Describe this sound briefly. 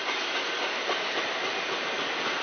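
CN 107 double-stack intermodal train's container well cars rolling past at speed: a steady rumble and rattle of wheels on rail, with a thin high wheel squeal at times.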